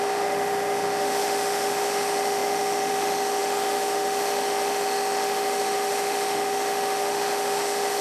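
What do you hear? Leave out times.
Electric pressure washer running steadily with a constant whine, its jet spraying water onto a cylinder mower's blades to rinse off lapping paste.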